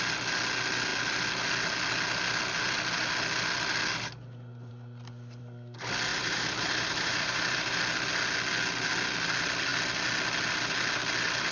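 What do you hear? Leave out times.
ROYAL industrial sewing machine doing machine embroidery.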